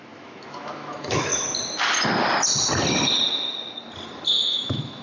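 Badminton doubles rally: rackets strike the shuttlecock several times, sharp hits starting about a second in, mixed with short high squeaks of sports shoes on the wooden court floor.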